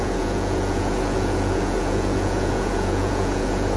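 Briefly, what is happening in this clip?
SCM Tech Z25 CNC overhead router running idle.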